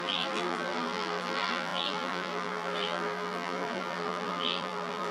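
Short high chirps from an unseen small animal, coming irregularly about once a second, over a steady low hum.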